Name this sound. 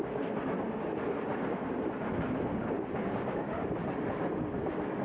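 freight train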